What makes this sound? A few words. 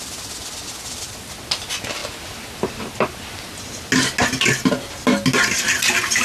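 fork in bowl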